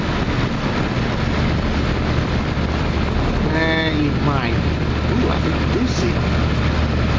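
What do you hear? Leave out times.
Patton HF-50 electric fan heater running on its high heat setting: a steady rush of air from its fan with a low motor hum.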